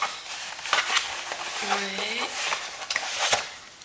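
Rustling and crinkling of paper and cardboard, with many small scrapes and taps, as hands rummage through a cardboard box. A brief murmur of voice comes about one and a half seconds in.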